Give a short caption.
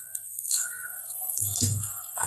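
Scissors snipping fresh curry leaves.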